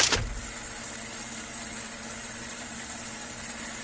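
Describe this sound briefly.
A few sharp clicks and knocks.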